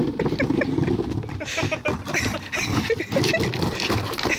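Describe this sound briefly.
A skateboard rolling and rumbling over the humps of a wooden pump track, with a dog panting as it rides.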